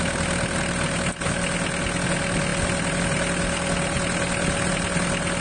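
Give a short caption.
Mitsubishi 4M40 four-cylinder diesel engine idling steadily, running to circulate flush water through its cooling system.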